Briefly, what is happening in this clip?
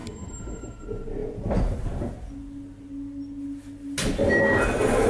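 Passenger doors of a JR Hokkaido 733 series electric train closing during a station stop. A steady low tone sounds.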